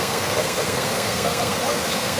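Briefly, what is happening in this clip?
Small waterfall pouring over rocks into a river: a steady, even rush of water.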